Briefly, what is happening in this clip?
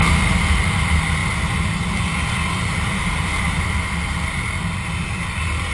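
Dual-sport motorcycle running at a steady cruising speed on a dirt road, the engine under a heavy low rumble of wind buffeting the microphone.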